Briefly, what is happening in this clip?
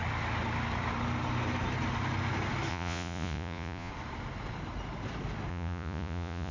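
Heavy diesel trucks, a Mercedes-Benz Actros tractor-trailer among them, driving past in slow traffic with motorcycles.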